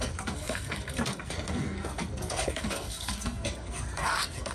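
A long chopping knife knocking and scraping against conch shells and a wooden chopping block: a quick, irregular run of sharp taps and clicks, with a short scrape about four seconds in.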